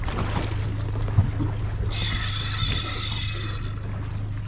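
Boat's outboard idling with a steady low hum, with water washing at the hull. About two seconds in, a bright hissing rush lasts about two seconds and then cuts off suddenly.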